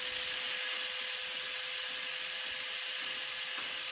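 Electric angle grinder with an abrasive cut-off disc cutting through a metal strip: a harsh, steady grinding hiss over a constant motor whine.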